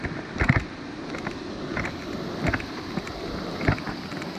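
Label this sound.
footsteps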